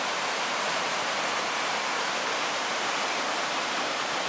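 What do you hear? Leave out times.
Whitewater of a waterfall rushing and churning down a broad, bare rock slab at close range.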